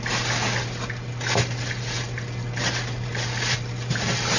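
Rustling and handling noises from kitchen preparation, a series of short bursts with a sharp click about one and a half seconds in, over a steady low hum.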